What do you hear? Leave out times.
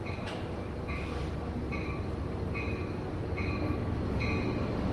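Amtrak F59PHI diesel locomotive approaching and drawing into the station, its low engine and wheel rumble growing steadily louder.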